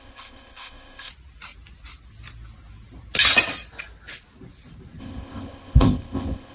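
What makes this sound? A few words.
scissors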